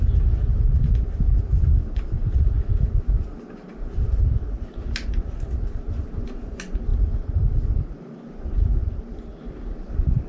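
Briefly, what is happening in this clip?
Hands fitting the plastic pedal parts of a kayak pedal drive back together around a bungee cord: uneven low handling bumps with scattered small, sharp clicks.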